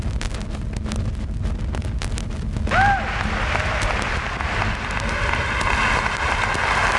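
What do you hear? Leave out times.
The opening of a house record played on vinyl: scattered surface clicks and pops over a low rumble.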